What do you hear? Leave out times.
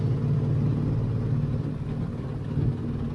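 Boat engine running steadily close by, heard from on board.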